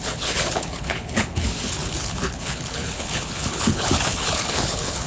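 Light rustling and crinkling as a diamond painting kit's packaging is handled, with scattered small taps and clicks.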